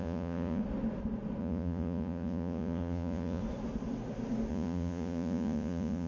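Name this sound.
bicycle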